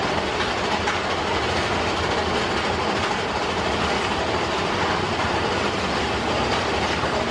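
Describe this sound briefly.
Big Thunder Mountain Railroad mine-train roller coaster running along its track, heard from a seat on the train as a loud, steady rattling rush.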